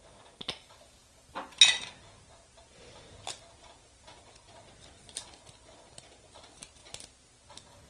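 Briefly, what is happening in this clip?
Scattered light clicks and taps of nail-stamping tools being handled and set down: stamping plate, scraper, stamper and polish bottles.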